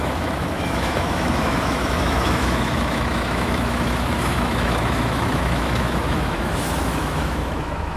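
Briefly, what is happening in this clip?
Heavy truck engine running.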